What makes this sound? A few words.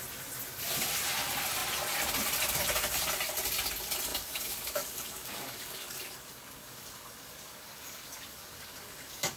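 water pouring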